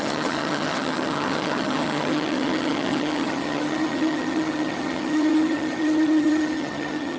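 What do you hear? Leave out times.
Electric train running in a station hall.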